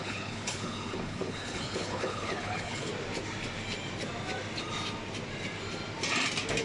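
Steady machinery hum and rumble of a commercial kitchen, with two sharp knocks near the end.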